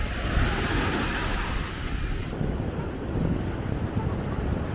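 Black Sea surf breaking and washing up a sandy shore, with wind rumbling on the microphone. About halfway through, the hiss of the surf drops away suddenly, leaving mostly wind rumble with the waves further off.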